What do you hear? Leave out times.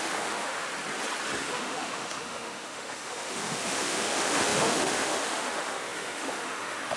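Choppy sea waves washing in.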